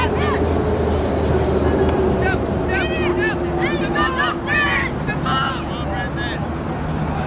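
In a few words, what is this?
shouting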